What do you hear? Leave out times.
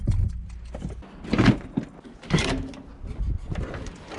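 A few metal knocks and clanks as the Volkswagen Transporter pickup's drop-side is worked open.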